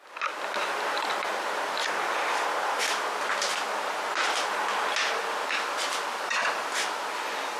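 A dozen or so light, irregular clicks and taps over faint room noise, the loudest about halfway through.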